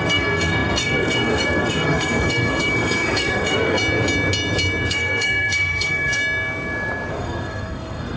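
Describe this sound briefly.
Federal Signal mechanical level-crossing bell ringing in rapid, even strikes over the rumble and wheel clatter of passing railway hopper wagons.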